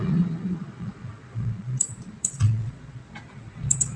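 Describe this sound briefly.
Scattered sharp clicks of a computer mouse and keyboard, about nine in all.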